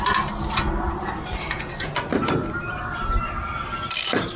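Hand tools working on a lawn mower engine: scattered light metal clicks and taps, then from about four seconds in a ratchet wrench clicking in short, regular bursts as a bolt is turned.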